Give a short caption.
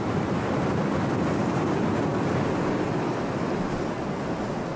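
Ocean surf breaking and washing up a sandy beach.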